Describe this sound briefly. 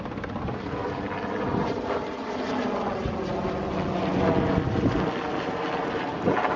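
Westland Wessex helicopter in a display flight.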